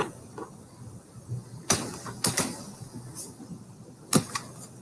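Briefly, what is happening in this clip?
Computer mouse button clicking: faint, sharp clicks at irregular intervals, a couple of them in quick pairs, as shapes are selected and dragged.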